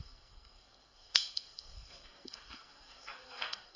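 A single sharp click a little over a second in, followed by a few fainter ticks and a soft brushing sound near the end.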